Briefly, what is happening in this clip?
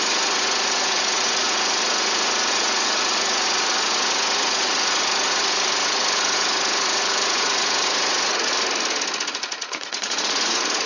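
Tecumseh four-stroke engine of a Snapper Hi Vac push mower running steadily, not sounding its best, on its first run after a carburettor swap and a cleaning of its oil-caked cylinder head.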